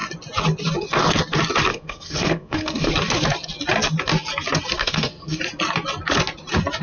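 A sheet of plain white paper being folded and handled: irregular crinkles, rustles and crisp creasing clicks as the flaps are tucked in.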